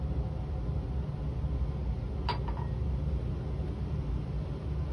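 A single short glass clink about two and a half seconds in, as a glass beaker is handled, over a steady low hum of room ventilation.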